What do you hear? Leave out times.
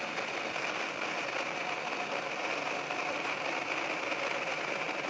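Sanriku Railway 36-200 diesel railcar running through a tunnel, a steady rush of engine and wheel-on-rail noise.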